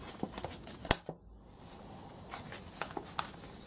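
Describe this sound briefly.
A sheet of A4 paper being folded and creased by hand into an origami boat: rustling and crinkling with many sharp paper crackles and snaps.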